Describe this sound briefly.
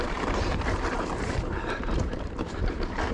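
Mountain bike ridden fast along a dirt trail: a steady rush of tyre noise with constant small knocks and rattles from the bike, and wind buffeting the camera microphone.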